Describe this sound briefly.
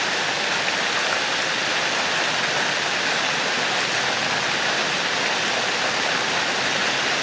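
Pond fountain jets spraying and splashing back into the water: a steady, even rush of falling water.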